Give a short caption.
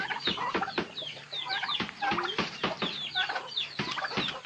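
Chickens calling.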